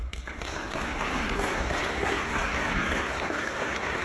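Audience applauding, swelling within the first second into steady clapping that cuts off suddenly at the end.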